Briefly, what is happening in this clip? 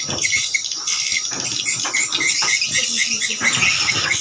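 Edible-nest swiftlet calls, rapid high chirping and twittering trills, played without a break from the swiftlet house's tweeter speakers as a lure sound.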